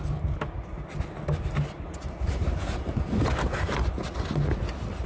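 Rustling and scraping of a vehicle's floor carpet being pushed back down over the floor pan, with a few short knocks and clicks from handling.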